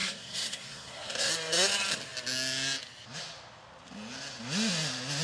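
Husqvarna TC 85 85cc single-cylinder two-stroke dirt bike engine revving as the bike rides off. Its pitch climbs and falls back several times as it accelerates. The engine is running on a newly replaced reed petal after a cracked one had made it hard-starting and rough-running.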